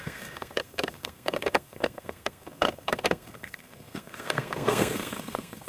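Small plastic clicks and taps as hands handle and fit armour parts onto a plastic action figure, many sharp ticks in the first three seconds, then a short rustle about five seconds in.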